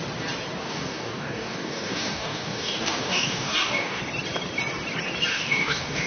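Outdoor forest ambience: high chirping calls over a steady background hiss, with a bright, very high shrill band coming in about one and a half seconds in and flickering on.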